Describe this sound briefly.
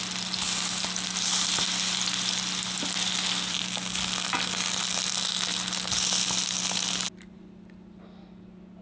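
Small egg-batter pancakes frying in oil in a nonstick frying pan: a steady sizzle that grows louder, with scattered clicks.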